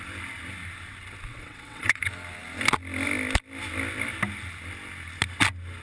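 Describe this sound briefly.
KTM 350 XC-F dirt bike's single-cylinder four-stroke engine revving up and down under hard riding, the throttle opening and closing in quick bursts. Several sharp knocks and clatter cut through the engine noise.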